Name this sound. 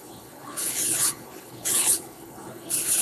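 breath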